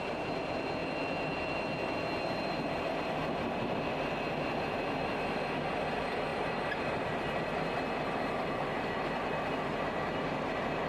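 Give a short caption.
A light-engine consist of diesel-electric freight locomotives, among them a G class, running as it rolls slowly past, with a steady high whine over the engine noise.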